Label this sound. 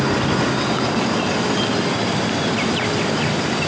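siren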